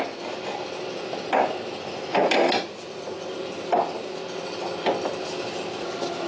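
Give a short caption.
Metal hand tools clinking and knocking against the steel of a car's rear subframe and its bolts.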